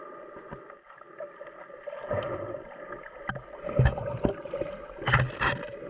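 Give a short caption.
Muffled underwater sound of a snorkeller diving down among seagrass.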